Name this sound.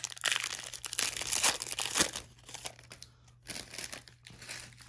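plastic wrapper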